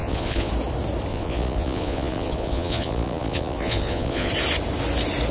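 Small knife peeling and trimming a raw onion: faint, crisp clicks of the blade and a soft scraping of the skin, the longest scrape about three and a half to four and a half seconds in.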